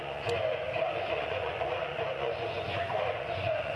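A boat's engines running steadily underway, with a constant low throb and a wavering drone.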